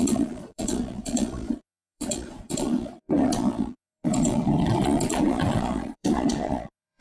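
Computer keyboard keys and mouse buttons clicking in about ten short spells, each spell starting and cutting off abruptly into dead silence.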